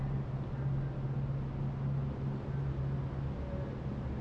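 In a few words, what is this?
machine hum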